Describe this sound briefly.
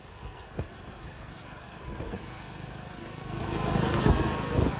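Hero Splendor motorcycle's single-cylinder engine running steadily while being ridden, heard from the rider's seat with road and wind noise.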